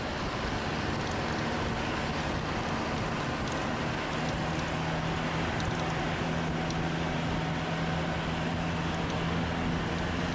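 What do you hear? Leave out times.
A vehicle driving along a road, heard from the vehicle itself: steady engine and road noise.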